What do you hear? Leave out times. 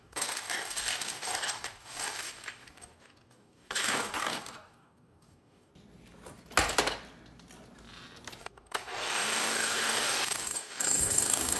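Broken concrete chunks scraped up with a steel shovel and tipped clattering into a plastic bucket.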